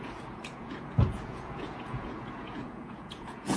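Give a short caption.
Close-miked chewing and wet mouth clicks from eating seafood-boil food.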